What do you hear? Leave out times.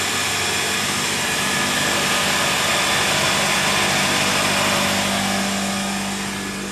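Cable caterpillar haul-off running: a steady electric-motor hum with a constant low tone under a machinery hiss.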